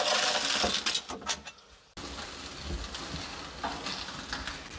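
A baked sturgeon sizzling and crackling in a hot metal baking tray. The sizzle fades and cuts off about one and a half seconds in, followed by quieter clinks and knocks as the tray is handled.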